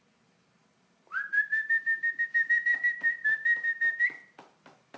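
A person whistling to call a dog: one long steady whistle with a rising start, held about three seconds, then quick short rising whistles near the end. Under it runs a regular series of sharp clicks, about five a second.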